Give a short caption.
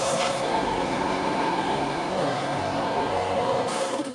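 Air blow gun hissing in bursts, blowing dust off the bodywork, over a steady running air compressor motor.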